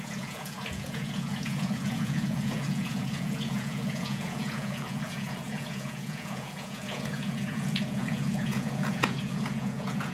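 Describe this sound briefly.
A steady rushing noise like running water over a steady low drone, with scattered small clicks and knocks.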